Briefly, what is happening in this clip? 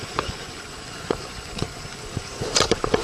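Small waves slapping against a boat hull over a low wash of water: a few single sharp slaps.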